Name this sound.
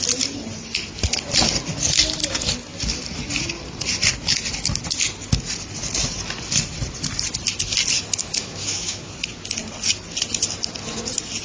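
aluminium foil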